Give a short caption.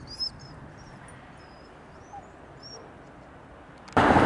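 Outdoor ambience.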